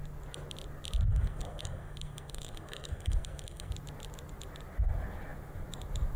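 Handling noise from a cellphone braced against a car door as it pans: small clicks and rattles throughout, with three dull thumps, over a faint low rumble.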